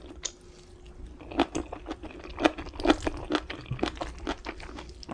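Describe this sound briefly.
Close-miked ASMR mouth sounds of eating Korean black-bean-sauce instant noodles.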